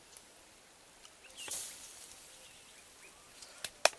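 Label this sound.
outdoor ambience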